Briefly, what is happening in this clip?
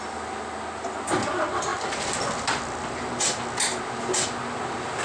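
City bus idling at a stop, heard from inside: a steady engine hum.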